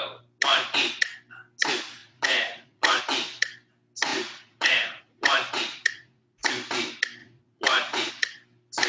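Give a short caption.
Snare drum struck with sticks, playing a sixteenth-note reading exercise: short groups of sharp strokes broken by rests, in a steady pulse.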